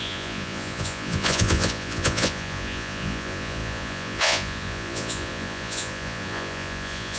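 Computer keyboard keys and mouse buttons clicking: a quick run of keystrokes about one and a half seconds in, one sharper single click halfway through, then a few faint clicks.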